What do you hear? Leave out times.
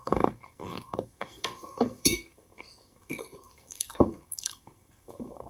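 A man eating rice in tomato sauce with a spoon: chewing and mouth sounds close to the microphone, with clinks of the spoon against the plate. The sounds come in irregular clusters.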